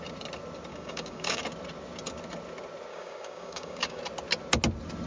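Plastic door trim being pushed and fitted onto the van's door frame by hand: faint rubbing and scattered light clicks, with a sharper click about a second in and a couple of louder knocks near the end as it seats.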